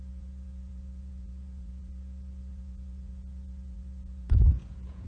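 Steady low electrical hum from the sound system. About four and a half seconds in comes a short, loud noise, and a fainter one a moment later.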